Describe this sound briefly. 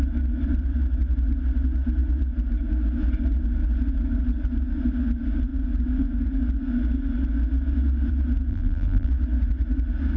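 Vehicle driving along an unsealed sandy track: a steady, unchanging low rumble.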